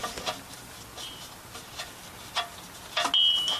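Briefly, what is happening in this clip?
Small metallic clicks, taps and light scraping as a new oxygen sensor is threaded by hand into the exhaust pipe's sensor port.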